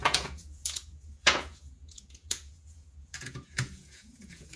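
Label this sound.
power drill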